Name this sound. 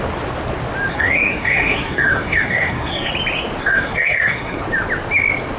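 bird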